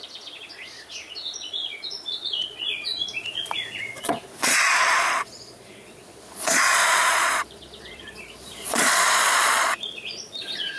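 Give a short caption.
Great tit calling in short high twittering and churring phrases.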